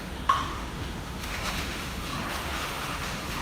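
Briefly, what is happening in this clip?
Dishes being washed by hand in a plastic basin at a sink: water splashing and trickling.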